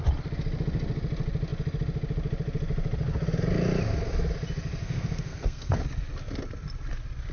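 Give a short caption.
A quiet stretch with faint, evenly spaced high ticking.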